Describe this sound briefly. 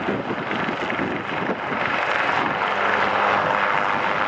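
Hughes 300 light helicopter flying low, its four-cylinder Lycoming piston engine and rotor making a steady drone.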